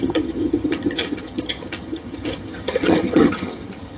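Stampin' Up! Seal Plus tape runner laying adhesive along a paper edge: faint scattered clicking and ticking, with two sharper clicks a few tenths of a second apart about three seconds in.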